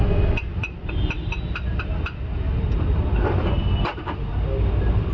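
Street traffic rumbling steadily. A quick run of about eight sharp clicks or taps comes between about half a second and two and a half seconds in, and there is a single knock near the end.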